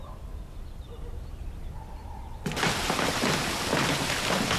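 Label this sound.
footsteps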